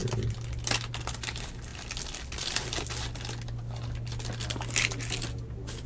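Plastic wrapper of a trading-card pack crinkling and crackling in the hands in uneven spells, with the sharpest crackles about a second in and again about five seconds in.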